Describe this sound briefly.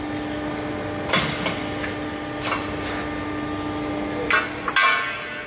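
Bent steel tubes clanking against metal as a finished wheelbarrow frame is handled, over the steady hum of the automatic tube bender's hydraulic unit.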